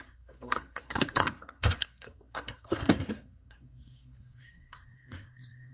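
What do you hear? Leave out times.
A quick run of knocks and clunks.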